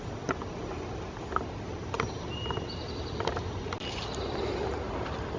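Footsteps on a dirt forest trail, about one step a second, over a steady low outdoor background.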